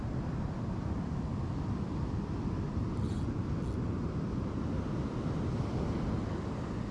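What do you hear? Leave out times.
Heavy surf breaking and washing up a sandy beach: a continuous rushing roar that slowly swells and eases as the waves come in.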